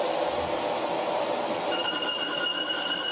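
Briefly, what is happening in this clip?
Old bench lathe and a shop vacuum starting up together, a rising whine over a steady rushing noise.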